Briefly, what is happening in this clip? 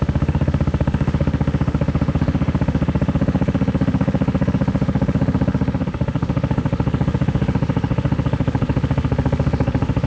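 A 2020 Vespa GTS 300 HPE's single-cylinder four-stroke engine idling steadily through a Scorpion Red Power aftermarket exhaust.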